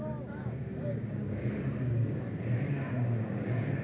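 Steady low drone of kart engines running, with a brief voice near the start.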